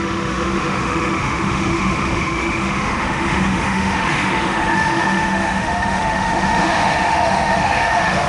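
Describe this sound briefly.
Onewheel electric board's hub motor whining as it rides, several pitches gliding up and down together with speed, over a steady rush of rolling noise.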